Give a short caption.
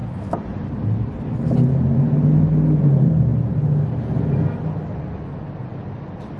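Chef's knife dicing cucumber and carrot on a wooden cutting board.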